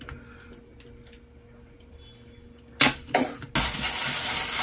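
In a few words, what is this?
plastic glove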